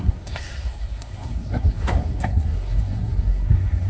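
Chili peppers being picked by hand: a handful of short, sharp snaps and rustles from the plants, over a steady low rumble.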